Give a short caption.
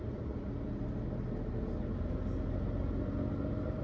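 Mercedes-Benz Citaro city bus in motion: steady engine and road rumble, with drivetrain tones rising and falling as the bus changes speed.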